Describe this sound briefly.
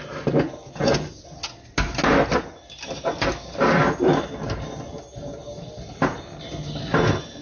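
Hand work with wrenches and brass air-hose fittings on a workbench: scattered clinks and knocks of metal tools and fittings.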